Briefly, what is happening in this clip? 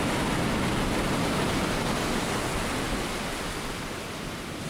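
Ocean surf breaking and washing up a sandy beach, a steady rushing that swells and ebbs in slow surges, with some wind.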